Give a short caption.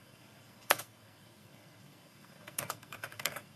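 Typing on a computer keyboard.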